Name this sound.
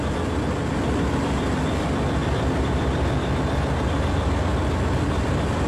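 mining shovel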